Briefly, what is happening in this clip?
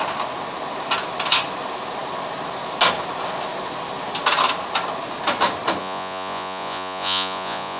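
Scattered sharp metal clicks and clinks as a filing cabinet's lock cylinder is pulled out of the drawer front and a new lock is fitted in its place, over a steady background noise.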